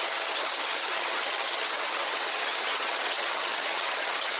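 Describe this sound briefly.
Heavy rain falling steadily: a dense, even hiss of countless drops that holds at a constant level throughout.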